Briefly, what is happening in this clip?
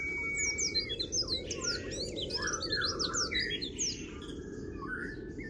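A white-eye (pleci) singing rapid, high twittering 'kriwik' phrases.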